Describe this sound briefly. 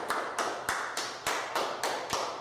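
Body percussion by a small group without instruments: fast, continuous hand claps and taps, with a few heavier thumps mixed in.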